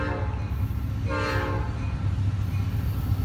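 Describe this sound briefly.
Horn of Norfolk Southern GE AC44C6M locomotive No. 4017 playing a hornshow.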